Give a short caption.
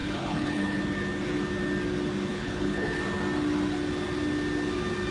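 6 kW HSD spindle of a CNC router routing a particleboard sheet: a loud, steady machine whine with several held tones over a constant hiss.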